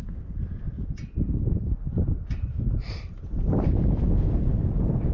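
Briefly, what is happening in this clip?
Footsteps on dry, clumpy dirt, a rapid run of short scuffs and crunches, with wind rumbling on the microphone.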